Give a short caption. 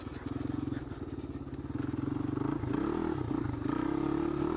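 Honda ATC350X three-wheeler's single-cylinder four-stroke engine running as it is ridden along a wooded trail, the throttle easing off briefly several times and opening up again.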